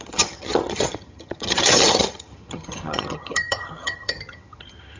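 Metal utensils clattering as a kitchen drawer is rummaged through for a spoon, loudest about two seconds in. Then a metal spoon stirs coffee in a ceramic mug, with several short ringing clinks against the sides.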